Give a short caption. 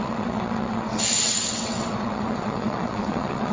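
Heavy trucks' diesel engines running steadily as a slow convoy rolls past, with two short, loud air-brake hisses.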